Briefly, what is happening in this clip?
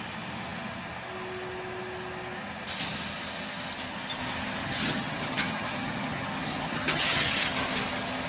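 Tissue-paper converting machines running, with about five loud bursts of compressed-air hiss from the pneumatics.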